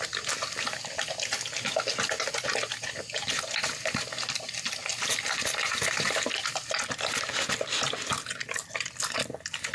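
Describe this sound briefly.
A dog eating wet food out of a plastic tub: rapid wet licking, lapping and smacking, heard as many quick clicks throughout.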